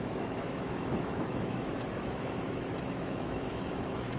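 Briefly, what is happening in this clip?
Steady engine drone with a low hum under a constant wash of noise.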